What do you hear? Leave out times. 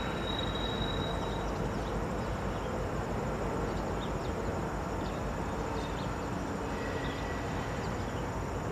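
Diesel freight locomotives running steadily at low speed, a constant low rumble, with insects chirring faintly and high in the background.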